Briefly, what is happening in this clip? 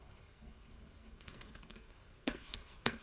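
Typing on a computer keyboard: faint, irregular key clicks in short runs, with pauses between.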